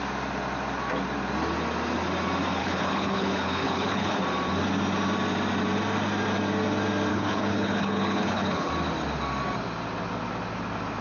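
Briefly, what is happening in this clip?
Case 621B wheel loader's diesel engine revving up and down as it digs and lifts its bucket.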